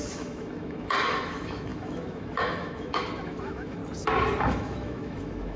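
A metal spoon knocking against a wooden cutting board and a stainless steel frying pan as sliced sweet pepper is scraped into the pan and stirred in: four sharp clacks, the last one ringing briefly.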